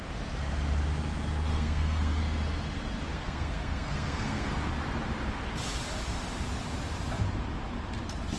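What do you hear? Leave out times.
City bus pulling in to a stop and standing with its diesel engine running, over steady road noise.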